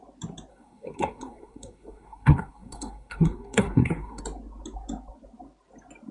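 Scattered, irregular clicks of a computer mouse and keyboard as keys and mouse buttons are pressed and the scroll wheel is turned.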